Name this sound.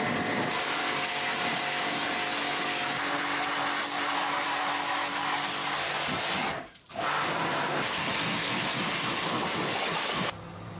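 cleaning machine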